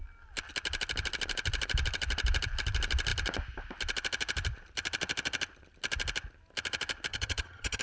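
Paintball marker firing fast strings of shots, about ten a second, in bursts broken by short pauses, with a steady whine running under the shooting.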